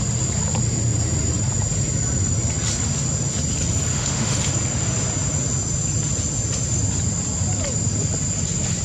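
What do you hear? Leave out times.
Steady high-pitched insect drone held at one pitch, over a constant low rumble of outdoor background noise, with a few faint ticks.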